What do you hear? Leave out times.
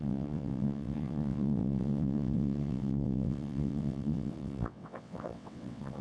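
Rolling thunder rumbling deep and loud.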